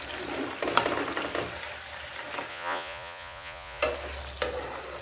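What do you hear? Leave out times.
Marinated fish pieces sizzling in oil in a frying pan on low heat.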